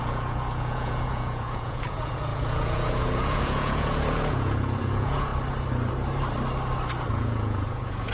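ATV engine running while riding along a forest trail, its pitch shifting a few times with the throttle and getting louder about two and a half seconds in. A few brief sharp ticks are heard over it.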